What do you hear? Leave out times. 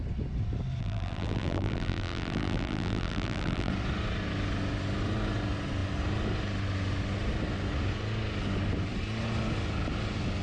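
Four-wheel-drive vehicle engine running.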